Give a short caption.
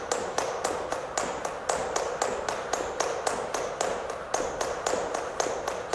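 Jump rope skipping on a gym floor: the rope and the feet tap it in a quick, steady rhythm of single skips.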